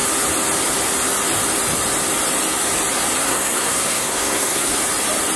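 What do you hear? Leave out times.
ÖBB class 298 narrow-gauge steam locomotive letting off steam in a steady, loud hiss.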